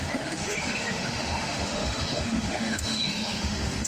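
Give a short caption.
Freight train cars rolling past: a steady rumble and rattle of steel wheels on the rails.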